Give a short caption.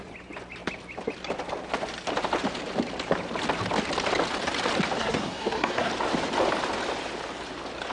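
Horse-drawn buggy pulling away.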